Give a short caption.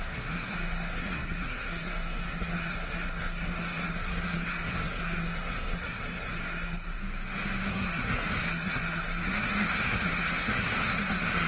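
A VW Tiguan driving, heard from a camera suction-mounted on its hood: steady wind, tyre and engine noise.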